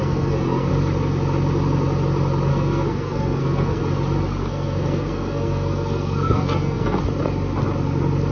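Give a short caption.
JCB 3DX backhoe loader's diesel engine running under digging load, its revs swelling and easing as the backhoe hydraulics work. A few short sharp knocks come from the bucket biting into soil and stones.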